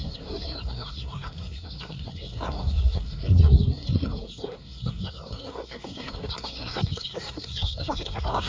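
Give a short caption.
A flock of chickens feeding: chicks peeping constantly in a dense high chorus while hens and roosters give short clucks here and there.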